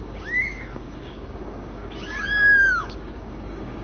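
A young kitten mewing: a short, faint high mew about half a second in, then a longer, louder one that arches up and falls away at its end about two seconds in.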